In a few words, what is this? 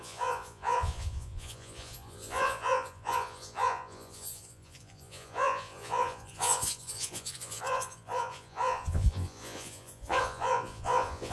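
dog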